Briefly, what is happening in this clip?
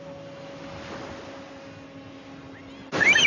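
Steady rushing surf-and-wind noise with a faint low hum.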